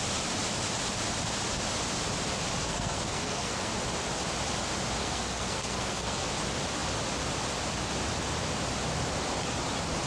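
Steady, even hiss of outdoor background noise, with a few soft low bumps near the end.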